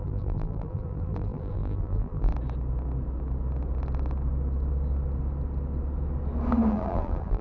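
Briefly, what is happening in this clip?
Car driving, heard from inside the cabin: a steady low engine and road rumble that swells and eases with speed, with occasional light clicks.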